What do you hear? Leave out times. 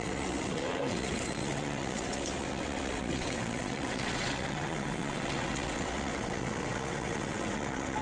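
Fishing boat's engine running at idle, a steady drone with wind and water noise over it.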